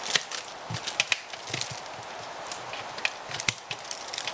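A plastic slow-cooker liner crinkling and crackling as it is pressed around the rim of a Crock-Pot and the glass lid is set on. Irregular small clicks and a few soft knocks run through it.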